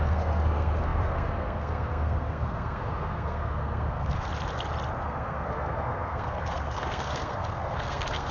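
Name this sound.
fish splashing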